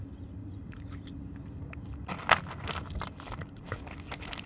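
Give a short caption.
Cat's fur and body rubbing against the camera's microphone at close range.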